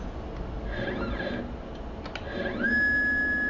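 CNC mill's stepper-driven Y axis jogging in continuous mode: a brief high whine about half a second in, then a whine that rises in pitch and holds steady and loud from about two and a half seconds in. A couple of faint clicks in between.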